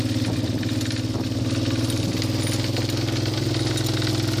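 ATV (four-wheeler) engine idling steadily at close range.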